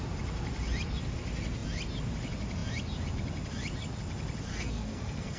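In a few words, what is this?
insect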